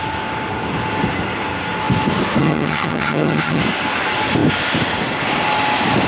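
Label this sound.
engine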